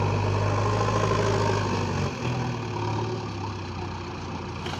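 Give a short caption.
JCB 3DX backhoe loader's diesel engine running under load.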